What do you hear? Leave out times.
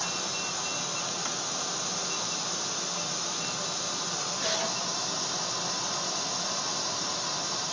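Machinery running with a steady hiss. It starts quieter, with a few short beeps and sharp clicks.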